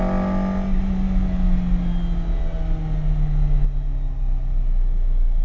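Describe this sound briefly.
Ferrari 308 GTB's V8 heard from inside the cabin, revving up through the gears and easing off for corners.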